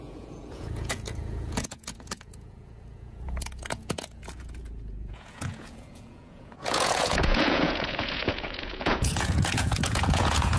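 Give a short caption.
Car tyre slowly rolling over objects on pavement and crushing them. First quieter scattered crackles and clicks.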